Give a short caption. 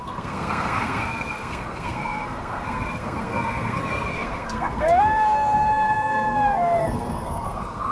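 A car's steady whirring hum.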